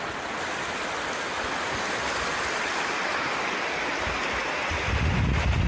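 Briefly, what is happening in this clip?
Shallow, fast river water rushing steadily over rounded cobbles and stones.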